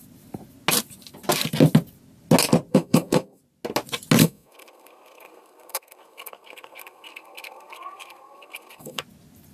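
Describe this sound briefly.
A rubber mallet knocking on an old rusty Sears bench vise.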